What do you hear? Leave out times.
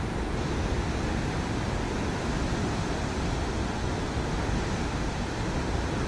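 Floodwater pouring through the open radial spillway gates of Tawa Dam and churning in the river below: a loud, steady rush with no breaks.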